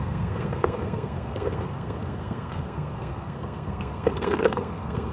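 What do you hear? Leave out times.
Bicycle rolling along an asphalt path: a steady low rumble from the tyres.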